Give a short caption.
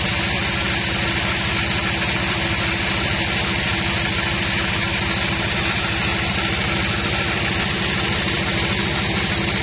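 Large sawmill band saw running and cutting lengthwise through a big hardwood log: a loud, steady machine drone with a low hum and a constant hiss of the blade in the wood, without a break.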